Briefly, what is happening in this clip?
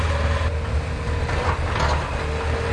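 Bobcat compact track loader's diesel engine running steadily under load while it pushes snow with a plow. A faint higher whine sits above the engine and breaks off now and then, and there are a few short knocks.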